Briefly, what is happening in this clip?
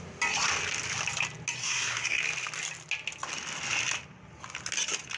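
Cockle shells and crab pieces clattering and clinking against each other and the metal wok as the cooked seafood is stirred and handled.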